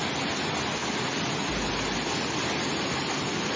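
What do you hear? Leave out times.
Loud, steady rush of a swollen, flooding river churning past a bridge, mixed with wind buffeting the microphone in a few low thumps.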